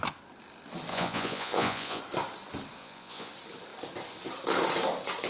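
Paper and cardboard being handled: a couple of sharp clicks, then scattered rustling and light taps as a printed leaflet and the cardboard box are moved about.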